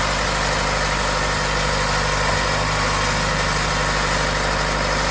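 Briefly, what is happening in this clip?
Caterpillar D5H crawler dozer's diesel engine, a six-cylinder Cat 3306, running steadily at idle.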